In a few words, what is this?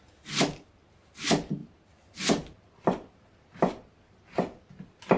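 knife chopping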